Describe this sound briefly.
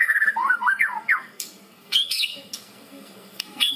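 White-rumped shama (murai batu) singing: a short clear whistle, a brief phrase.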